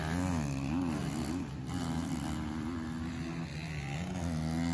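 Motocross dirt bike engines revving on the track, their pitch climbing and dropping again and again as the riders work the throttle, loudest at the start and again near the end.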